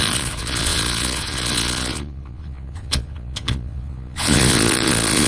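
Milwaukee cordless ratchet running down a 9/16-inch nut on a truck camper bracket bolt: one run of about two seconds, a pause with a few clicks, then a second run starting about four and a half seconds in.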